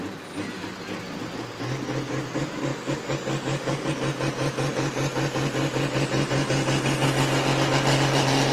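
Diesel engine of a blue pulling tractor running under heavy throttle, a steady deep note with a pulsing beat that grows louder over several seconds, dips briefly near the end and comes back at full strength.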